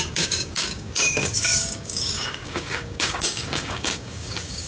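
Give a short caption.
Hand hammer striking a red-hot steel sprocket on a steel block anvil, hand-forging it into a machete blade.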